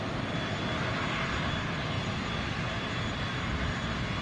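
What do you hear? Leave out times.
Steady rushing noise of a parked airliner's turbine running on the apron, with a thin high whine held over it.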